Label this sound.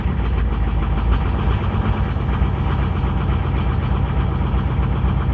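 diesel engine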